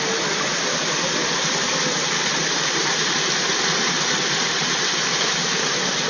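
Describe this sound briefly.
Small waterfall: thin streams of water falling from a rock face into a pool, making a steady, even rush. The falls are running low, well short of full flow.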